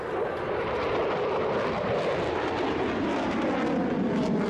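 F-16 fighter jet passing by: a loud engine roar that builds over the first second and then falls steadily in pitch as the jet goes past.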